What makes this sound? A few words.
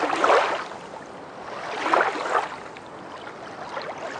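water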